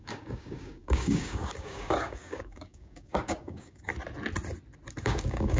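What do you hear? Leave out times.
Hands handling a corrugated cardboard shipping box: irregular taps, knocks and scraping or tearing rustles of the cardboard.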